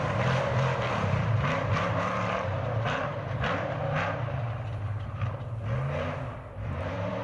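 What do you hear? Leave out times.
Off-road race truck engine at speed. It runs at a steady pitch.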